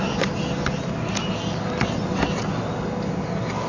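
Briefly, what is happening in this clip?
Several sharp clicks and taps, about five.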